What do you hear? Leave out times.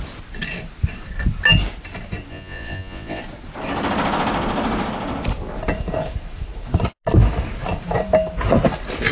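Irregular metallic clinks and clicks as steel wire is twisted with pliers to bind a whole lamb carcass to a square steel-tube spit.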